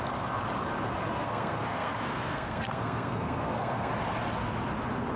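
Steady outdoor background rumble, swelling a little past the middle, with a single faint click about two and a half seconds in. No horn sounds.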